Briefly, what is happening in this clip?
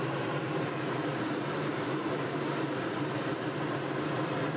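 Helicopter in flight heard from inside the cabin: steady, loud engine and rotor drone with no change in pitch or level.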